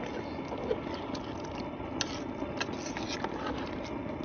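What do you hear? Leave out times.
A metal spoon stirring rice, meat and water in a cooking pot, with scraping and a few sharp knocks against the pot, over a steady background rush.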